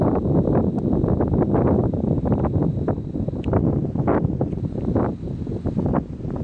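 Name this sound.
wind noise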